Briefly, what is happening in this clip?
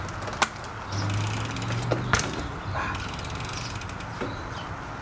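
Mountain bike's rear freehub ratcheting as the wheel coasts, with rapid clicking, over tyres rolling on concrete. Several louder knocks come from the bike being handled.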